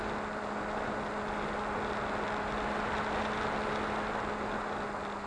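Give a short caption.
RC flying wing's motor and propeller in flight, picked up by the onboard camera.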